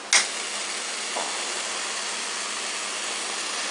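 A sharp single click as the Slayer exciter coil is switched on, then a faint steady hiss of corona discharge from the tip of the wire on the coil's top load.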